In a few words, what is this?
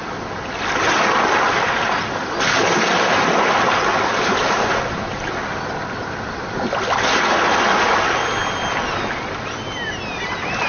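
ocean waves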